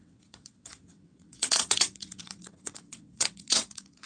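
Clear plastic wrapper on a pack of mini photo cards crinkling and tearing as it is picked open by hand: a string of short crackles with two louder bursts, one around the middle and one near the end.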